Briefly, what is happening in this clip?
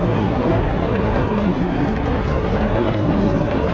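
Loud, steady wind noise buffeting the microphone, the rush of air heard while riding an electric scooter.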